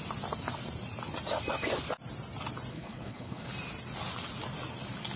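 Footsteps and rustling on soft, muddy forest ground strewn with leaves and low plants, over a steady high-pitched drone of insects. The sound cuts out for an instant about halfway through.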